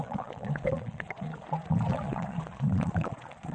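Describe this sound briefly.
Muffled water sloshing and gurgling around a camera held underwater, with irregular low pulsing rumbles.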